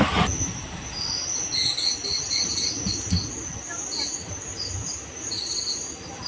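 Express train heard from on board: loud running noise drops away abruptly about half a second in, leaving a low rumble under a steady high-pitched whine and irregular high chirps.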